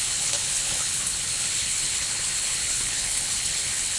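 Gujiya deep-frying in hot oil in a kadhai: a steady sizzle, with a few faint clicks.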